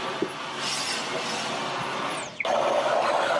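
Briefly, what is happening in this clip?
Dyson V11 Torque cordless stick vacuum running with its soft dusting brush, a steady whir with the brush rubbing over hard furniture surfaces.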